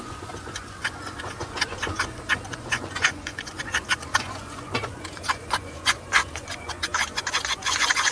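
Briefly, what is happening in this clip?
Small metal spoon scraping and clicking against a miniature terracotta bowl as crushed biscuit and milk are stirred into a batter.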